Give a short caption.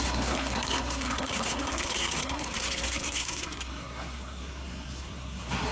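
Komatsu D20P crawler bulldozer's diesel engine running steadily.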